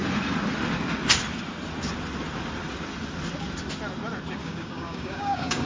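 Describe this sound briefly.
San Francisco cable car in motion, heard from aboard the open car.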